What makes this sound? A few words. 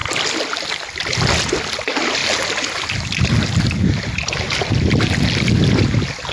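wind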